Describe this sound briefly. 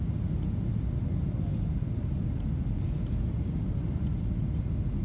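Steady low rumble of engine and airflow noise heard inside the cabin of a Ryanair Boeing 737 airliner in flight.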